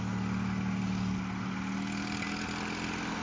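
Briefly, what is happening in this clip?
Argo eight-wheel amphibious ATV's engine running steadily as the machine drives through a pond.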